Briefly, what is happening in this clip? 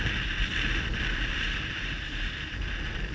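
BMW R1200GS Adventure's boxer-twin engine running at low speed as the bike rides a rough gravel track.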